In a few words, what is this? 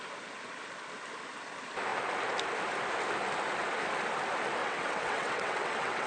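rapids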